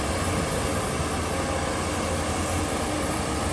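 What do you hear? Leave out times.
Heavy diesel engines of a dump truck and a bulldozer running steadily.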